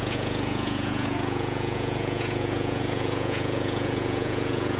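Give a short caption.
A 1998 Murray 12.5 hp riding mower's engine running steadily under load as the mower drives.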